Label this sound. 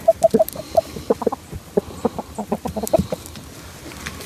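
chicken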